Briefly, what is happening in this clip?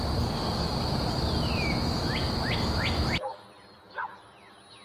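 Outdoor ambience with small birds chirping: a run of short falling chirps over steady background noise and a steady high tone.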